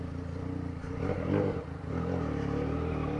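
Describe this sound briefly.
Yamaha Tracer 900 GT's three-cylinder engine idling steadily as the bike rolls slowly up to a fuel pump.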